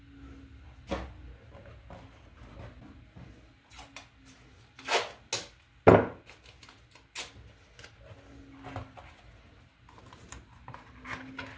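Handling noises of thin plastic: a disposable glove pulled off, then the crinkle and snap of a sheet of FEP film in its protective plastic covering being worked, with scattered sharp clicks. The loudest two come about five and six seconds in.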